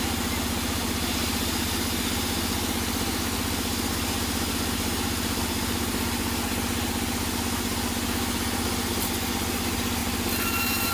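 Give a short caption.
Large vertical band saw running steadily with a constant motor hum while teak timber is fed to the blade.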